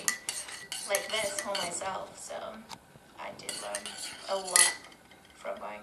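A metal teaspoon stirring coffee in a ceramic mug, clinking repeatedly against the sides with short ringing chinks.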